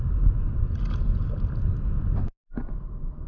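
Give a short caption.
A kayak being paddled: water swishing with the paddle strokes over a steady low rumble.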